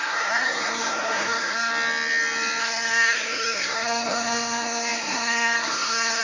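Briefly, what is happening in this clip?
A jointer (surface planer) running with a steady hum.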